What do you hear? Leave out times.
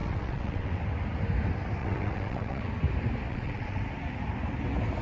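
Steady outdoor background noise: a low rumble with hiss, with no single sound standing out.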